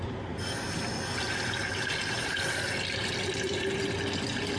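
Kitchen tap running water steadily, starting about half a second in.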